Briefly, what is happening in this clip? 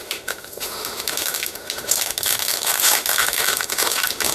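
Foil wrapper of a 2021 Prizm Draft Picks football card pack crinkling and tearing as it is ripped open by hand.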